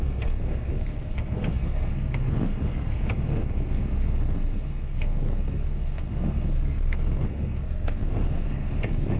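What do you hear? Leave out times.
A vehicle driving slowly over a muddy, flood-washed road, heard from inside the cab: a steady low engine and road rumble with many irregular small knocks and patters.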